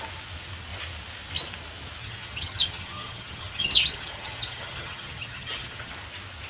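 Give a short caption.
Several small aviary birds calling: many short, sharp whistled chirps and brief high trills.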